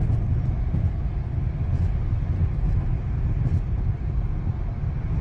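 Steady low rumble of a car's tyre and engine noise, heard from inside the cabin while driving at highway speed.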